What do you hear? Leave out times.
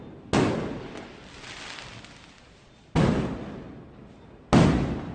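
Firecrackers exploding.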